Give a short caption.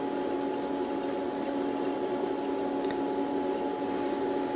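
Steady electrical or mechanical hum made of several unchanging tones over a faint hiss.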